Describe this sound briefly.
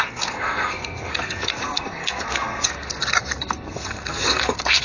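Close-up eating sounds: a man biting and tearing meat off a braised lamb leg bone and chewing with many wet smacking, clicking mouth noises.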